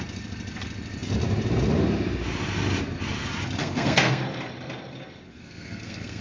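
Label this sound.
hydraulic pump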